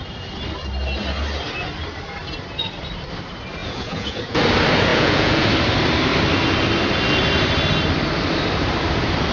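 Road traffic noise: a steady rumble of cars, buses and trucks on a busy road, with no single vehicle standing out. It steps up suddenly and stays louder from about four and a half seconds in.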